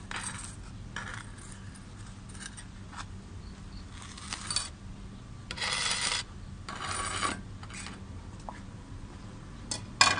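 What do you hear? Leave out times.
Small steel pieces, a stick-welding electrode and short offcuts, clinking, tapping and scraping against a welded steel test plate and a granite surface as they are picked up and set down. Scattered light clicks throughout.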